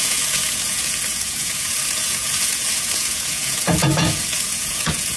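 Peppers and onions sizzling steadily in a skillet. About three and a half seconds in, a spatula stirs them, with a few sharp clatters and scrapes against the pan.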